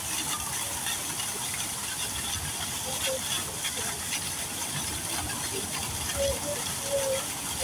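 Steady rushing hiss of running water at a koi pond, with faint distant voices near the end.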